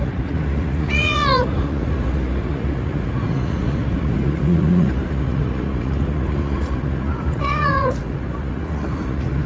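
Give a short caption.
Hungry black-and-white stray cat meowing repeatedly.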